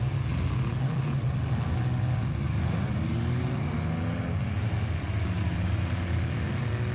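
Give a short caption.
Many compact cars' engines running together in a demolition derby, a steady loud rumble.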